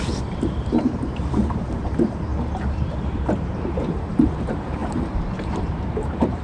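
Water lapping and slapping against the side of a small fishing boat in short, irregular splashes, over a steady low rumble of wind on the microphone.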